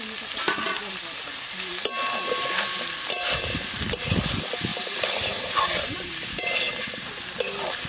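Diced potatoes and pond oyster meat sizzling steadily in a hot metal wok, stirred with a metal spatula that scrapes and clinks against the pan about once a second, some strikes ringing briefly.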